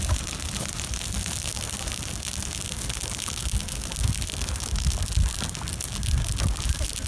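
Dry grass burning, crackling with many quick irregular pops, over an uneven low rumble.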